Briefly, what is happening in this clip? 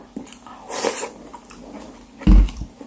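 A person chewing soft fruit chunks, with wooden chopsticks tapping in a plastic cup.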